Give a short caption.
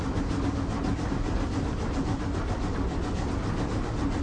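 Antique steam train hauled by locomotive No. 6 running along the track: continuous running noise of the wheels on the rails, steady in level throughout.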